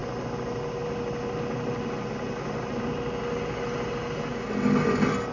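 Bridgeport milling machine's spindle running with a center drill, a steady motor hum with one steady tone. About four and a half seconds in, a brief louder, rougher scraping as the center drill bites into the steel tubing.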